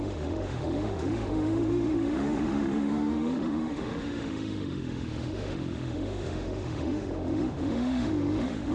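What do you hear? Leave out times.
Dirt bike engine on the move, its pitch rising and falling continually as the throttle is opened and rolled off. It never drops to idle and never cuts out.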